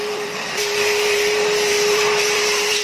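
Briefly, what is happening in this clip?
Euroclean WDX2 vacuum cleaner running.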